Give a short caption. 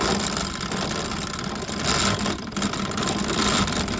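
Lego model in-line four-cylinder engine being turned by a hand-crank drill: its plastic parts clatter and rattle steadily as the orange rim knocks against a plate, with a few louder knocks along the way.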